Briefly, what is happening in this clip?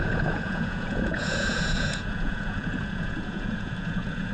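Underwater sound of a scuba dive heard through a GoPro housing: a steady low rumble with faint scattered crackling.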